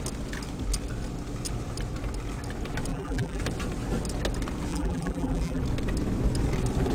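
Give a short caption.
Inside the cabin of a Toyota RAV4 driving slowly on a rough dirt track: the engine runs steadily under a rumble of tyres on gravel, with scattered knocks and rattles from the bumpy ground.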